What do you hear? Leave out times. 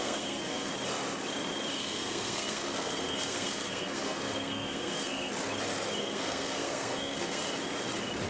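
Loud, steady rushing noise at a building fire, with water from fire hoses spraying onto the burning structure. A thin, high whine cuts in and out over it.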